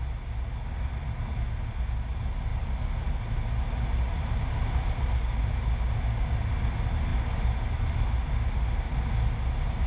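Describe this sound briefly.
Single-engine light airplane running steadily on final approach, engine and propeller heard from a camera mounted outside on the wing, with heavy wind rumble on the microphone.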